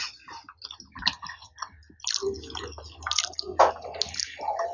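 Close-up eating sounds: chewing a mouthful of dal and rice, with the wet squish of the food and the wooden spoon clicking and scraping in a plastic tray, in irregular short bursts. The rice being chewed is undercooked.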